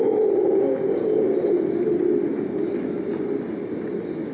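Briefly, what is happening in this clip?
Rainforest ambience.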